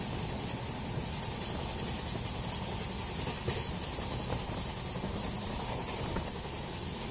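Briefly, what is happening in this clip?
A passenger train running along the track, heard from inside a moving coach: a steady rumble of wheels on rails with a few short clacks scattered through it.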